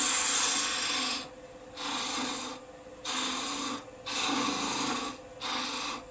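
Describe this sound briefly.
Turning tool cutting a small hazel-wood finial spinning on a Record Power lathe.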